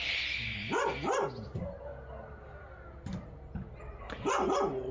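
A dog barking in quick pairs: two barks about a second in and two more near the end.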